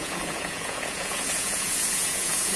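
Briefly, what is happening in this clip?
Ragi poori deep-frying in hot oil in an iron kadai.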